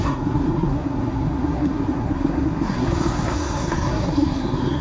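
Steady hum of a Transperth A-series electric multiple unit train standing at a station platform. A short hiss of air dies away just after the start, two light clicks follow in the middle, and a thin high tone slides slowly downward in the second half.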